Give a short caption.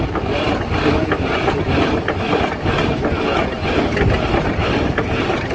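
Steam-powered, belt-driven drag saw running, its spur gears and crank mechanism clattering in a steady, even rhythm.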